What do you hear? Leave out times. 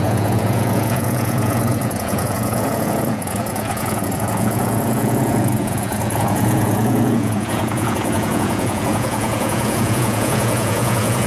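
Pro street Chevy Vega's engine idling, loud and steady.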